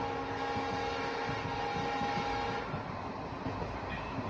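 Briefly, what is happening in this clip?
Running noise of a train carriage in motion, with wheels knocking over the rail joints.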